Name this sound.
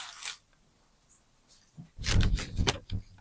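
paper packaging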